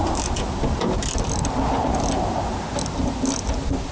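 Hand ratchet wrench with a long socket clicking in short irregular runs as it works an air cleaner bracket bolt loose through a steel jeep firewall.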